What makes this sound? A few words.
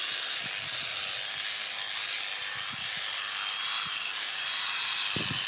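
hedge trimmer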